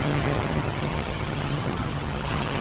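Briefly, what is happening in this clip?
Small surf washing up a sandy beach in swells that rise and ebb, with wind buffeting the microphone.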